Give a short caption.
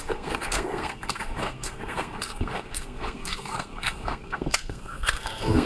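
Shaved ice with passion fruit being crunched and chewed mouthful after mouthful, picked up close by a lapel microphone: a dense, continuous run of crisp crackles.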